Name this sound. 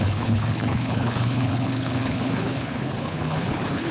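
drag car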